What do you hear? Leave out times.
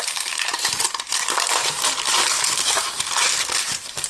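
Aluminium foil being peeled off and crumpled from around the base of a stainless steel cake ring.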